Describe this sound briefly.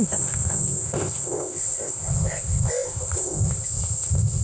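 A steady, high-pitched chorus of night insects trilling without a break, with faint voices in the background.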